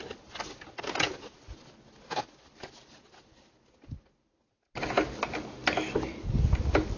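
Hands handling fabric, pins and a zipper at a sewing machine: scattered light clicks, taps and rustles. The sound cuts out completely for a moment about four seconds in, and a low rumble follows briefly near the end.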